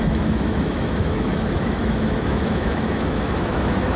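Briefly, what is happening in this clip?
Steady wind buffeting the microphone, a low, even rumble with no separate events.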